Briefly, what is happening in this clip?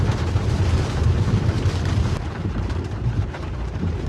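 Car cabin noise while driving in heavy rain: a steady low rumble from the car with the hiss of rain and spray on the windscreen and wet road.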